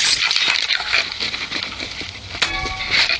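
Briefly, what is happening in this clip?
Light rattling, rustling and small clicks.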